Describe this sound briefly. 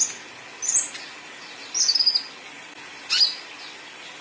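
Young male sunbird singing in a cage.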